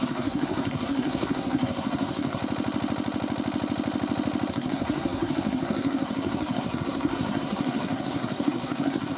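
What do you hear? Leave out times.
Petter AVA1 single-cylinder diesel engine running steadily, belt-driving a Dale Panther 3 kW generator.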